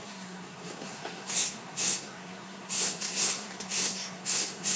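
Aerosol can of matte black spray paint sprayed in seven short hissing bursts: two about one and a half seconds in, then five in quick succession from about three seconds in.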